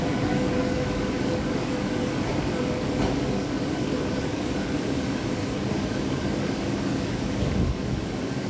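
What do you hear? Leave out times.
Frecciarossa ETR 700 electric high-speed trainset pulling slowly away from the platform: a steady hum and rush with several faint, steady whining tones.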